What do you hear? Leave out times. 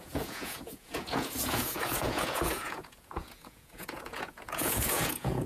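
Shoes and a shoebox being handled: irregular rustling and scraping in stretches, with a few sharp knocks.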